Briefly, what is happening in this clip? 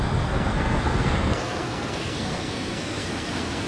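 Wind buffeting the microphone and road noise of a Lotus Elise at speed, a steady rushing with heavy low rumble.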